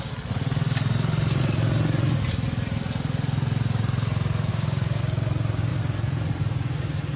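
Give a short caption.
Road traffic: motor vehicle engines running with a steady low hum, and vehicles passing by, so the sound swells and fades several times.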